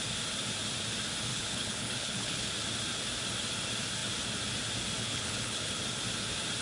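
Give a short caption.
Steady machinery noise: an even hiss with a low hum and a high whine running through it, unchanging throughout.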